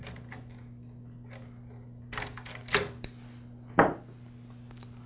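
Small clicks and scrapes of needle-nose pliers working wire spade connectors off the terminals of a cordless string trimmer's trigger switch, with a few sharper clicks in the second half, the loudest about four seconds in.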